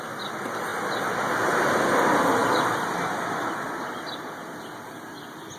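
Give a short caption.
A vehicle passing by.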